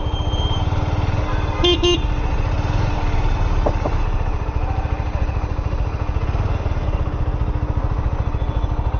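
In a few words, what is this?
motorcycle engine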